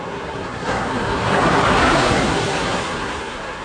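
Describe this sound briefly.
Ocean surf breaking on a shore.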